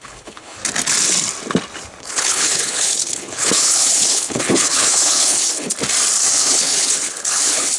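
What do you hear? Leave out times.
Brass pipe fittings being handled and screwed together by hand at a well tee: irregular metallic clinks, scrapes and rubbing, in uneven bursts.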